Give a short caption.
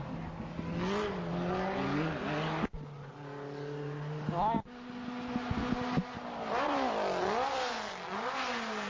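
Racing car engines passing one after another, each engine note sliding down in pitch as the car goes by, with a few quick rising revs. The sound breaks off abruptly several times, as at film splices.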